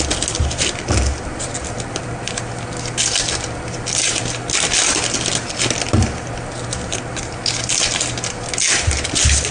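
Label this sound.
foil wrapper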